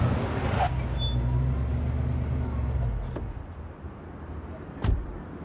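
A motor vehicle engine running with a low, steady hum that fades out over about three seconds, followed by a short sharp knock about four and a half seconds in.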